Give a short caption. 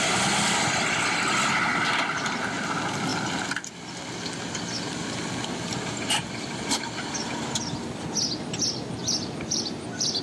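Steady outdoor background noise.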